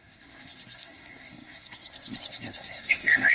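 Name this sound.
bird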